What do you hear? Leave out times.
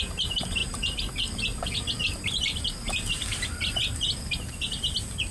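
A group of young chicks cheeping almost constantly in quick, high peeps.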